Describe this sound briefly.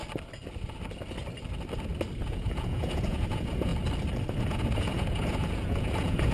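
Mountain bike riding fast down a rough dirt trail: tyres on dirt and gravel, with the bike rattling and knocking sharply over bumps, and wind rushing over the microphone.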